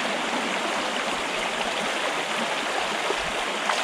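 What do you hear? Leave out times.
River water running over a stony riffle in a small moorland stream, a steady rushing.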